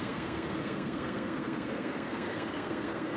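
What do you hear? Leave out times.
Freight cars of a BNSF intermodal train, loaded with double-stacked containers and highway trailers, rolling steadily past: an even rumble of steel wheels on rail with a clickety-clack and a steady low hum.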